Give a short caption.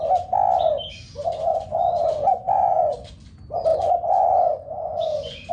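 Spotted dove cooing, one coo phrase after another with short gaps between them.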